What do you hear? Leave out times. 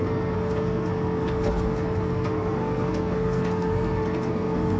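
A tractor's engine running steadily, heard from inside its cab as a constant drone.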